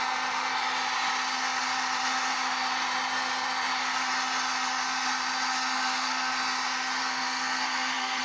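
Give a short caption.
Drill Master heat gun running steadily on its high setting: a constant rush of blown air over a steady motor hum.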